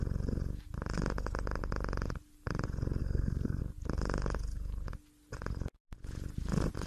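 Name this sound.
cat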